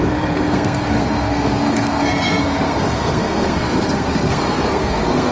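Heavy dump trucks driving past on a gravel haul road: a loud, steady rumble of engines and tyres, with a steady engine note that drops away about two seconds in.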